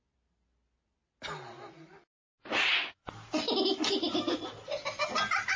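A person laughing in repeated pulses from about halfway through. Just before it comes a single short, loud burst of noise, and before that a brief faint vocal sound after about a second of silence.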